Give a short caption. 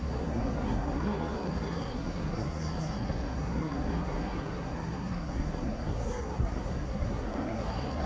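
Forest birds calling.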